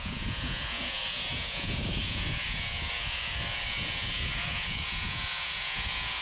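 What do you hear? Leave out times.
Portable electric sheep-shearing handpiece running steadily, its comb and cutter clipping through matted wool on a fly-struck lamb, a continuous buzz with a high hiss. Irregular low knocks and bumps come through it.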